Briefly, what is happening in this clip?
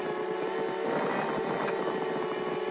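Mini FPV racing quadcopter's four Emax RS2205 brushless motors and propellers whining steadily at a hover-like throttle, the pitch wavering slightly, with a few brief louder rushes as the throttle is punched.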